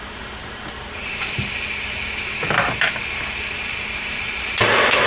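Butane plumber's torch: a steady gas hiss from about a second in, with a few sharp clicks, then a sudden louder rushing near the end as the torch is lit and burning.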